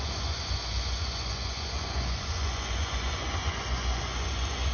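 Glassblower's bench torch burning with a big, bushy flame: a steady hiss over a low, unsteady rumble, as it heats a length of glass tube being wound into a coil.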